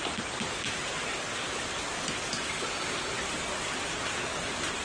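Light clicks and ticks of copper magnet wire being handled and pushed into the slots of a water pump motor's metal stator: a quick run of clicks in the first second, then a few scattered ones, over a steady soft hiss.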